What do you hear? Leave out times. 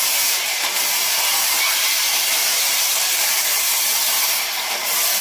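Large sawmill band saw running and cutting lengthwise through an okan log slab: a steady, loud noise of the blade through the timber, its tone shifting a few times as the feed goes on.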